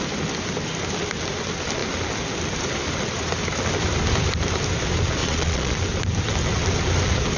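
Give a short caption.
Steady rain falling, with rolling thunder.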